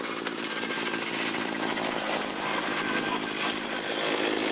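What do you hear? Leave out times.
Dolmar MS 3202 brushcutter's two-stroke engine running steadily under throttle.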